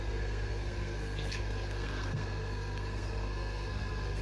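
Steady electrical mains hum, with a few faint small ticks about one and a half seconds in, near the middle and near the end.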